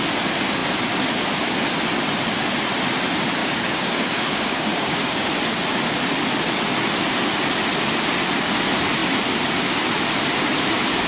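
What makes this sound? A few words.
waterfall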